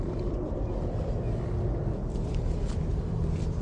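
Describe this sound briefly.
Steady low rumble of outdoor background noise.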